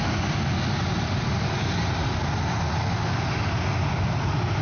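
Boeing P-8 Poseidon's twin CFM56 turbofan engines running as the jet taxis on the ground after landing: a loud, steady deep rumble with a hiss above it.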